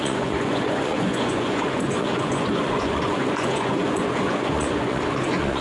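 Steady background hiss and room noise from an open microphone, with faint, scattered clicks such as a computer mouse makes while roto points are being placed and moved.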